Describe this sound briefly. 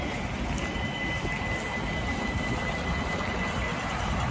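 Stockholm city tram running along the street amid traffic.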